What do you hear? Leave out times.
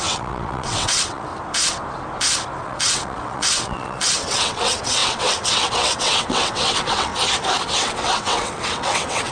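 Sharp clicking strokes that come faster and faster, typical of a pump-up sprayer being pumped.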